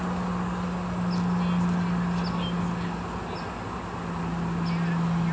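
A steady low hum, with a few short, high, falling bird chirps over it.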